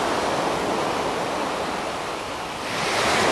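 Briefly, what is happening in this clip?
Small waves breaking and washing up a sandy beach.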